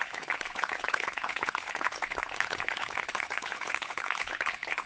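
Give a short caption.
An audience applauding, a dense crackle of many hands clapping that keeps up without a break.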